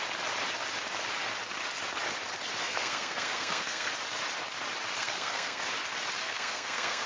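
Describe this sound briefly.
A long string of firecrackers going off in a dense, continuous rapid crackle.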